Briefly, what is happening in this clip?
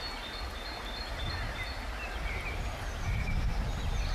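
Steady rush of river water running over shallows.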